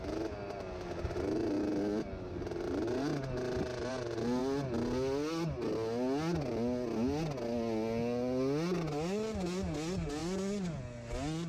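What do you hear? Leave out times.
Dirt bike engine heard from on board while the bike is ridden hard over a trail, its pitch rising and falling constantly with throttle and gear changes.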